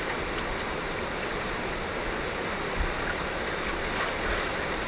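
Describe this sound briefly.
Steady rushing of whitewater river rapids, heard close to the water surface, with a few brief low thumps.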